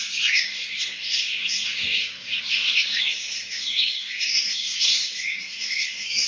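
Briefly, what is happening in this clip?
A group of caged zebra finches calling: a dense, continuous chatter of short, high overlapping chirps, with a couple of light taps.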